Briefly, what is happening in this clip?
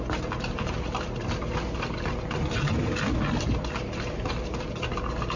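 Wire whisk beating heavy cream and powdered sugar in a plastic bowl by hand: rapid, steady clicking of the wires against the bowl with a light wet splatter, as the cream is whipped toward soft peaks.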